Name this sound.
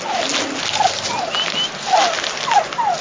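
turkey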